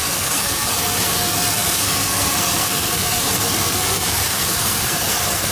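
2002 Chevy Silverado 1500HD's 6.0-litre Vortec V8 idling steadily, heard from right over the open hood, with a faint steady whine above the rumble. It runs smoothly, "like a Singer sewing machine."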